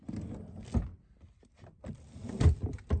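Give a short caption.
Hands rummaging through a cluttered drawer of packaged items: plastic packaging crinkling and small boxed and bagged hardware rattling and knocking, in fits and starts.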